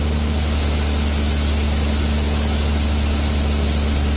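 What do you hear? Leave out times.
Cessna A152 Aerobat's piston engine and propeller droning steadily in flight, heard from inside the cockpit.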